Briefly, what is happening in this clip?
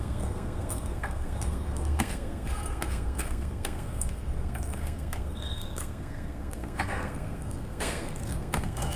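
Hand mashing boiled egg into rice and curry on a stainless steel plate: wet squishing, with fingers scraping and tapping the metal in scattered short clicks.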